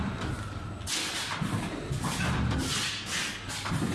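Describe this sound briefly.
Automatic sachet packing machines running.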